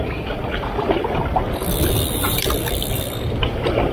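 Small sea waves lapping and trickling among breakwater rocks, with a few faint clicks.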